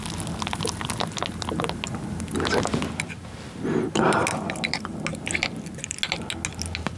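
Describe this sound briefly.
Wooden chopsticks stirring and mixing sauced instant jjajang noodles in a paper cup, a dense run of small wet clicks and crackles.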